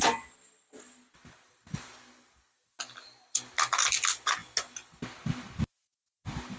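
Crinkling and crackling of a clear plastic ink-cartridge wrapper being torn open and handled, with scattered clicks and rustles. The densest crackling comes about three and a half to five and a half seconds in and stops abruptly.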